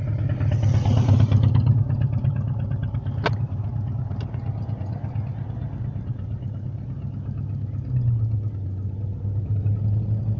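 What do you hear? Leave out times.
Car engine and road noise heard from inside the cabin.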